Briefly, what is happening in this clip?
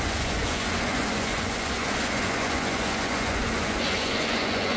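Thunderstorm with heavy rain pouring onto broad leaves and gusting wind.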